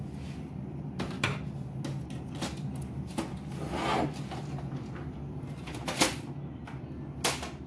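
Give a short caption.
Irregular plastic clicks, knocks and snaps as the covers of an HP LaserJet printer are pried with a screwdriver and handled during disassembly, over a steady low hum.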